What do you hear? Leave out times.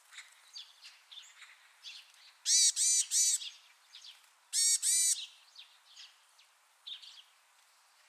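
Small songbird calling from the treetops.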